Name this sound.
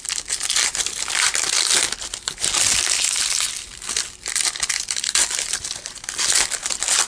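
card pack wrapper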